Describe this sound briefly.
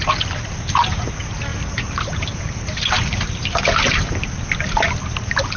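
A wooden paddle dipping and stirring in calm river water beside a small boat, making irregular small splashes and trickling drips.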